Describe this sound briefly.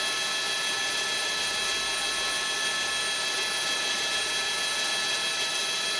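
Helicopter turbine and rotor noise heard from aboard, a steady rush with several high, constant whining tones.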